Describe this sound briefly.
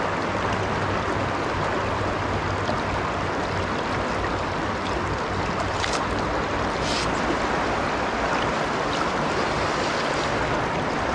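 The Little Juniata River's current rushing steadily over its riffles, with a few brief faint clicks now and then.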